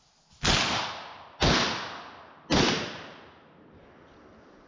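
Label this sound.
shotgun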